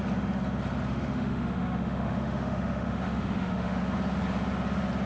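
The engine of a 1936 wooden powerboat running steadily under way, a low even drone heard from inside the wheelhouse.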